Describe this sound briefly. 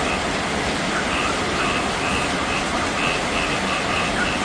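Steady rain falling and splashing on a shallow pool, with water pouring from a wall top and running over a small rock cascade. Through the rain comes a high, rapid chirping in repeated trains, with short gaps between them.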